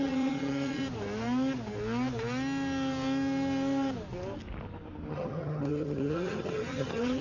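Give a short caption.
Arctic Cat Alpha One snowmobile's two-stroke engine running at high revs under load in deep snow. Its pitch holds steady for long stretches and wavers and dips several times as the throttle is worked.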